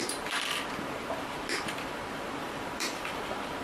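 Side cutters snipping plastic model-kit parts off the sprue: a few sharp, light clicks at uneven intervals.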